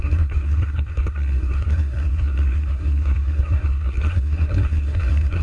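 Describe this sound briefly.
Wind buffeting an action camera's microphone as a mountain bike rolls fast along a dirt trail.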